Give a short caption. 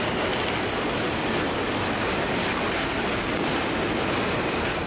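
Rail cars rumbling and clattering steadily along a track, with no firework bangs standing out.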